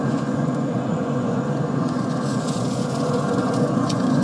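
Steady hum of a Pit Boss pellet smoker's fan running with the lid open at high heat, with one light click near the end.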